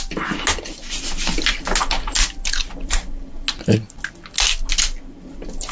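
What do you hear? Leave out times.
Shell of a cooked spiny lobster being cracked and pulled apart by gloved hands: a run of sharp cracks and crunches.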